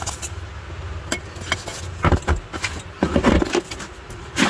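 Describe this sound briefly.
Handling noise: a scattered run of clicks, taps and knocks as cardboard phone boxes and a smartphone are picked up and set down on a table.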